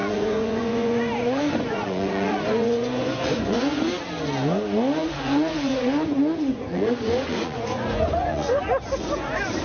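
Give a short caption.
Motorcycle engine held at high revs during a burnout, its pitch repeatedly dipping and climbing again as the throttle is worked, over crowd voices.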